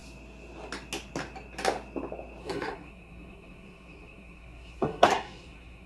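Clicks and knocks of a violet ray's handpiece, cord and wooden case being handled as the handpiece is lifted out, the loudest knock near the end, over a faint steady high-pitched tone.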